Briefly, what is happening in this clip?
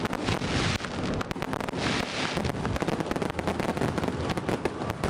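Fireworks barrage: many aerial shells bursting in rapid, overlapping succession, a dense crackle of bangs.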